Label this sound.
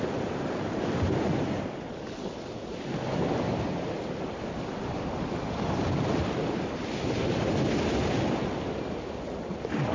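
ocean waves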